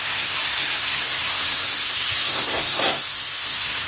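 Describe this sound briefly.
Two masala-marinated pomfret shallow-frying in oil in a non-stick pan: a steady sizzling hiss.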